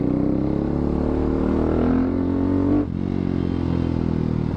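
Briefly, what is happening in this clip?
KTM RC390 single-cylinder engine running through an Akrapovic full-system exhaust while riding, the revs climbing repeatedly through the gears.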